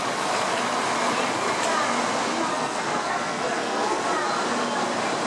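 Shinkansen bullet train pulling in alongside the platform, a steady rush of rolling and air noise, with people's voices on the platform.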